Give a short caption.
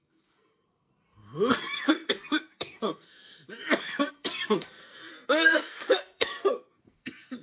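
A man coughing in a fit right after a hit from a vape pen.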